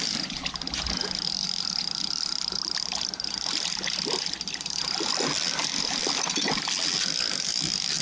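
Small waves lapping gently at the shoreline, with a few short splashes and clicks around the middle as a small Australian salmon is drawn through the shallows on a light spinning rod.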